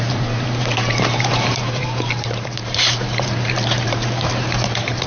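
Boxer dog licking its nose and smacking its lips and tongue: a run of quick, irregular wet clicks and smacks over a steady low hum.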